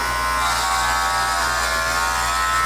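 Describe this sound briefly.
Cordless pet hair clippers buzzing steadily as they are run through a dog's thick, curly coat, the buzz dipping slightly in pitch now and then.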